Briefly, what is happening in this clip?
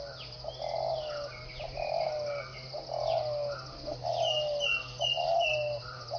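Birds calling.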